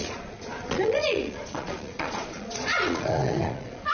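Pet dog barking twice in play, two short calls about two seconds apart.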